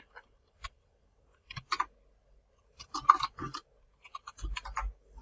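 Typing on a computer keyboard: scattered key clicks at first, then quick runs of clicks, with a few low thuds in the second half.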